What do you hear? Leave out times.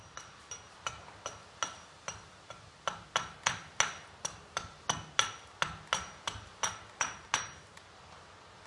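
Forged SIBIN axe hewing a block of stained (bog) oak in quick short strokes.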